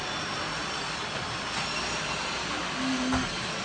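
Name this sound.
truck engine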